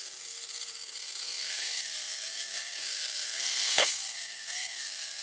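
Corded angle grinder running on a piece of steel train rail: a shrill hiss over a motor whine that rises and dips as the load changes. A single sharp knock comes about four seconds in.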